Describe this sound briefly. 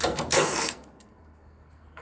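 DeWalt cordless drill driving out sheet-metal screws from the control panel of an AC condenser unit in about six short bursts, with small clicks and rattles between them.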